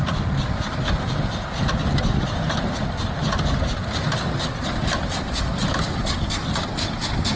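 John Deere tractor engine running under load as it pulls a vintage Massey Ferguson small square baler through hay. Over it the baler's plunger clacks in a steady rhythm, about three strokes every two seconds.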